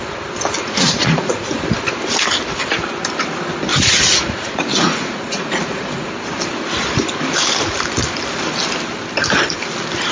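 Cardboard shipping box being opened and unpacked by hand: scattered taps, knocks and rustles, with a longer scratchy rasp about four seconds in as the box is opened. Near the end, plastic air-pillow packing crinkles as it is lifted out.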